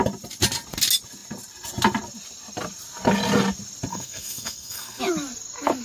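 A steady high drone of insects, with several sharp clicks or snaps in the first two seconds and a short rustle about three seconds in. Near the end comes a brief voice sound that bends in pitch.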